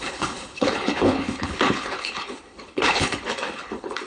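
Rustling and crinkling of paper and plastic packaging as items are handled, with a few small clicks and knocks among irregular bursts.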